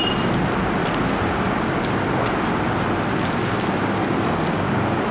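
Thin plastic shrink-wrap crinkling and crackling as it is pulled off a small cardboard box by hand, many small irregular crackles over a steady hiss.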